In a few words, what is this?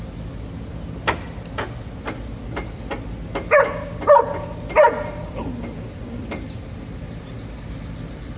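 insects, dog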